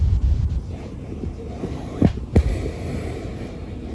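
Low handling bumps, then two sharp clicks about a third of a second apart a little past halfway: a camera being moved and repositioned on its mount.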